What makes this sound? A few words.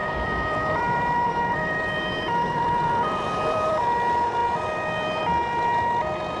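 siren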